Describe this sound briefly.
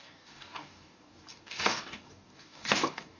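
Kitchen food-prep sounds.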